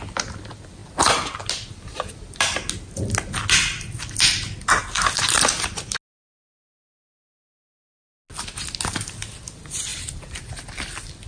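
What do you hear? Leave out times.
Putty slime being mixed and squished into store-bought slime by hand, with sharp sticky clicks and pops from air pockets in the slime.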